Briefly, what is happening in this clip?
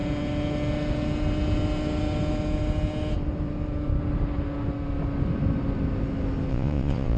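Yamaha DT 50's small single-cylinder two-stroke engine running at high, steady revs while riding, its buzz dipping in pitch a few times as the throttle is eased or a gear is changed. A steady rush of wind noise lies under it.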